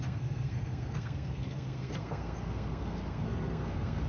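Steady low hum of an idling vehicle engine, with a few faint clicks.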